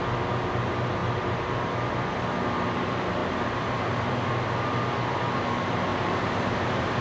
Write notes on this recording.
This is the sound of electricity being made at DeCew Generating Station 1. The sound was recorded on an H2n mounted on a monopod as I walked from one end of the power house to the other, then opened a door to outside. The file is unaltered and in real time as I walk by the beautiful old machinery on a thick concrete floor built from on site river rock. DeCew 1 is the oldest continually running hydroelectric generating station in Canada, built in 1898 and one of the first uses in the world of Nikola Tesla’s polyphase current. The water source is a man-made reservoir fed by the Welland Canal at the top of the Niagara Escarpment, Lake Gibson, and the discharge is The Twelve Mile Creek that opens to Lake Ontario. This recording was made thanks to the Ontario Power Generation employee who preferred to be anonymous and was used in the audio program for the installation, Streaming Twelve, exhibited at Rodman Hall Art Centre.